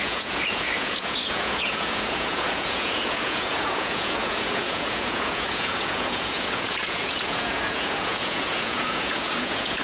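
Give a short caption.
Steady outdoor background noise with scattered short, high chirps of small birds.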